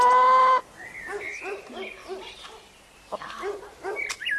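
A hen calling: one long drawn-out note that rises slightly in pitch, then a run of short, soft clucks a few times a second. Small birds chirp in the background.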